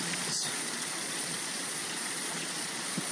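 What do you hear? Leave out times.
Heavy rain falling on the surface of a still stream, a steady hiss.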